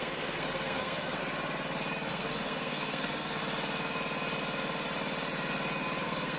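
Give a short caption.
FFC-15 grinding mill, belt-driven by a small engine, running steadily while it grinds coffee beans mixed with corn.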